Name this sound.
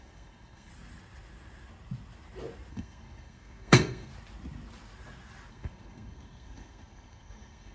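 golf shot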